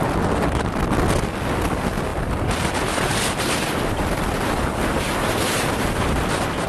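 Wind rushing over the microphone of a phone carried on a moving motorcycle: a steady, loud rush of wind noise.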